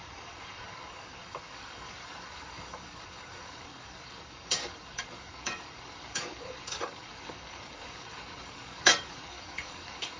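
Bean sprouts, cabbage and carrots sizzling steadily in a nonstick wok. From about halfway, a slotted spatula tosses them and knocks and scrapes against the pan several times, the loudest knock near the end.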